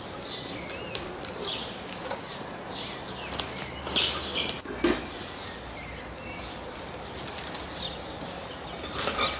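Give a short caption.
Hand pruning shears snipping rose stems.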